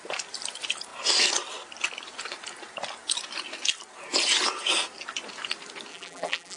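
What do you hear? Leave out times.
A person eating noodles: slurping and wet chewing with lip smacks.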